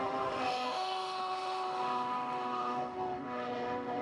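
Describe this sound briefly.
Snowmobile skipping across open water with its engine held at high revs: a steady, high engine whine that climbs just as it begins.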